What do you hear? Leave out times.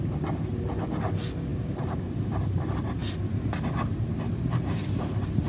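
Felt-tip marker writing on paper: many short, faint pen strokes in quick succession, over a low steady room hum.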